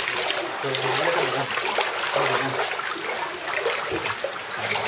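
Floodwater splashing and trickling in a steady dense rush, with many small sharp splashes.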